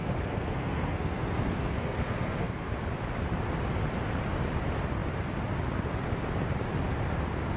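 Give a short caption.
Steady wind rush over an exterior tail-mounted camera's microphone, mixed with the low drone of the Piper Tomahawk's engine and propeller during landing and rollout.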